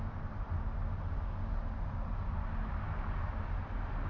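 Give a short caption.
A car driving on the road, heard from a camera mounted on its hood.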